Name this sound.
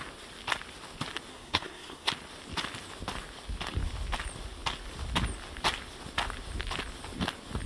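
footsteps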